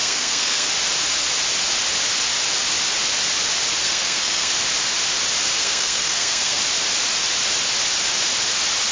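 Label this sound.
static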